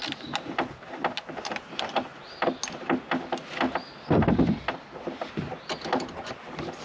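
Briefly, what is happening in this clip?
Irregular clicking and tapping of hand tools and small parts against a boat's plastic helm console as it is unscrewed by hand.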